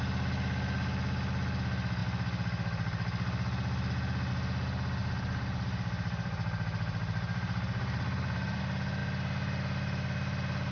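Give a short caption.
Pasquali 425 compact tractor's 30 hp engine running steadily while pulling a plough through soil.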